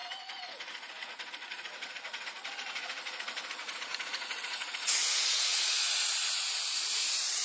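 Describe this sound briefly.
Miniature railway steam locomotive with its passenger train, growing steadily louder as it approaches.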